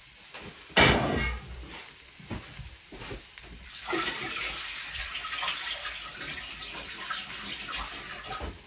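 A sharp knock about a second in, then a few light clicks, and water running from a kitchen tap for about five seconds before it is turned off.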